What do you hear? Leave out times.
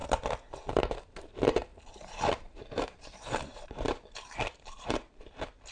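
A person biting and chewing clear ice cubes: a continuous run of sharp, crisp crunches and cracks.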